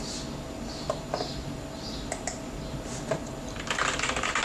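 Typing on a computer keyboard: a few scattered clicks, then a quick run of keystrokes near the end as a password is typed in.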